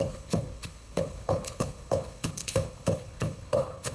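Pestle pounding jaew bong chili paste in a mortar, in a steady rhythm of about three strokes a second, each stroke with a short ring.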